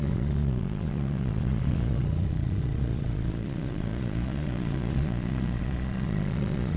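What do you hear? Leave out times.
Motorcycle engine running at low, slightly varying speed as the bike rides along, heard from on board with road and wind noise.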